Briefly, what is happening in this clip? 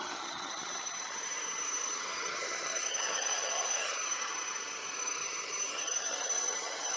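P9 handheld dust mite vacuum cleaner running steadily while it is worked over a pillow and bedding: a continuous rush of air with a thin high whine over it, swelling and easing a little.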